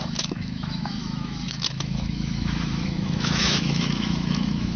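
Raw sugarcane being bitten and chewed: two sharp crunches of the fibrous stalk and a hissing tear or slurp about three and a half seconds in, over a steady low hum.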